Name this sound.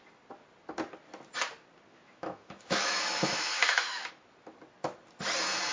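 power screwdriver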